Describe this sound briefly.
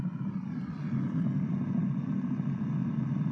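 Soundtrack of an open-reel videotape played back on a National NV-3082 portable video recorder.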